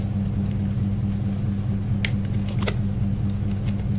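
Three sharp plastic clicks as the Nokia N71's plastic housing cover is pressed into place: one about two seconds in, then two close together just before the three-second mark. A steady low hum runs underneath.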